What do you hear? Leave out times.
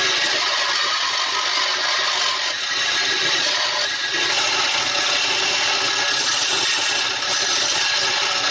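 Small bench belt grinder running as a steel bolt is ground against the belt, a steady grinding hiss.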